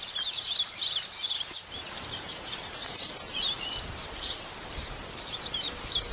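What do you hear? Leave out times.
Birds chirping steadily outdoors.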